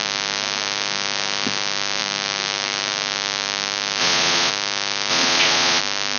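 Steady electrical mains hum with many overtones, with a single short click about one and a half seconds in.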